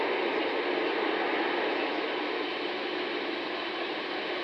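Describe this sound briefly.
Boeing 787-10's GEnx-1B turbofans at takeoff thrust during the takeoff roll.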